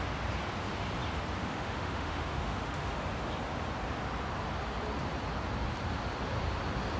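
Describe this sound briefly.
Steady railway-platform background noise: an even low rumble and hiss, with a few faint, short high chirps now and then.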